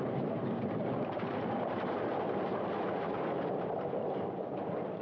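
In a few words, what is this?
horse hooves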